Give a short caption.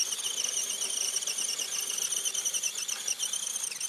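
Electric drivetrain of an Axial SCX10 RC rock crawler (Holmes Hobbies 35-turn Torquemaster brushed motor through hardened steel transmission gears) whining high under throttle: three short bursts.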